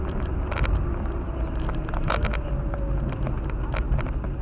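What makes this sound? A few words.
car interior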